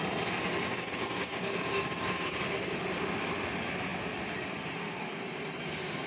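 Helicopter flying overhead: a steady high whine over a rushing engine and rotor noise, slowly fading as it moves away.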